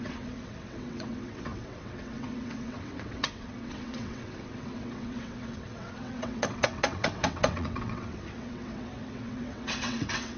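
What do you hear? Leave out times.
Honey-citrus sauce bubbling as it reduces toward a glaze in a steel skillet on a gas range, over a steady low hum.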